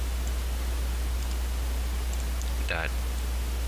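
Steady low electrical hum with even hiss from the recording microphone, broken by two brief spoken words: one at the very start and one about three seconds in.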